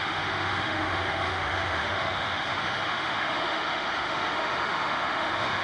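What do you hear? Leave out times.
Big farm tractor diesel engines at a tractor pull: a Ford tractor's engine runs steadily while it is hooked to the weight sled.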